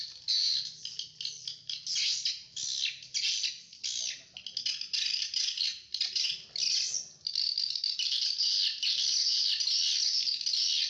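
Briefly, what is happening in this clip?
Swiftlet lure call (suara panggil walet) played from the loudspeakers of a swiftlet house: dense, high-pitched twittering chirps.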